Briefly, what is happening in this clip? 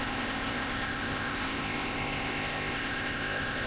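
Model helicopter's engine and rotor running steadily in flight, recorded on board, with a strong steady hum and several higher tones.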